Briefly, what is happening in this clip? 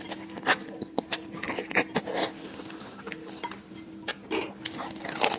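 Close-miked crab shell and legs cracking and snapping as they are pulled apart by hand, with wet biting and sucking as crab meat is eaten from the shell, in irregular bursts over a faint steady hum.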